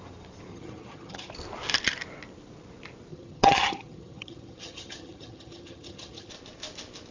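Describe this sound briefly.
A plastic pill bottle being handled: small hard pills rattling and clicking against the bottle.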